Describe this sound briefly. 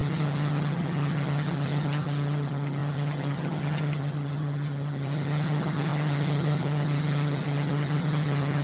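Jet ski engine running steadily at cruising speed, with the hiss of water spray and wind.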